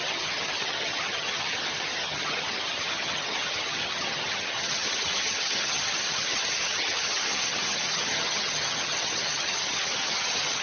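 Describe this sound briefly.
Heavy rain pouring steadily on coconut palms: a dense, even hiss.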